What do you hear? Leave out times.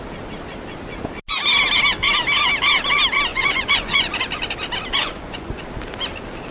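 A flock of birds calling.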